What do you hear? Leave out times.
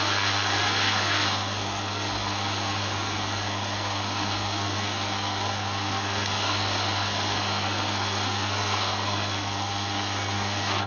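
Hot air rework station blowing a steady hiss over a constant low hum while reflowing solder paste under replacement capacitors.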